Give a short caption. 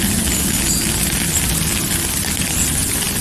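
Steady rain falling onto a puddle and wet ground, with a few sharper single drops standing out.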